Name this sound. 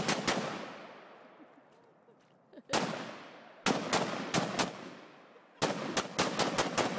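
rifle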